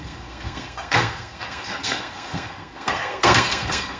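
Several knocks and thuds of objects being set down on a wooden tabletop, one of them a computer keyboard; the loudest knock comes about three and a half seconds in.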